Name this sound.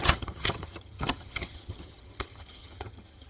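paper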